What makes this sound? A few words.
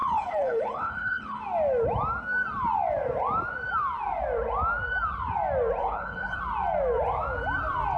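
police siren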